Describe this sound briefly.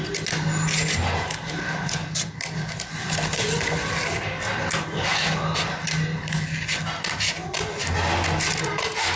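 Small scissors snipping through paper, cutting out a paper shape: a faint, irregular run of short snips.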